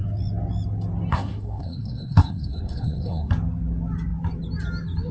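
A basketball bouncing on an outdoor court, three sharp knocks about a second apart. Small birds chirp in quick repeated runs over a steady low hum.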